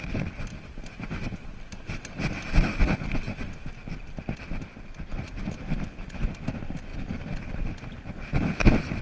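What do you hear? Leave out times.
Electric bike ridden over a rough dirt trail and grass: a steady high whine from its rear hub motor runs over a constant rattle and knocking of the bike over bumps, with louder jolts now and then and wind on the microphone.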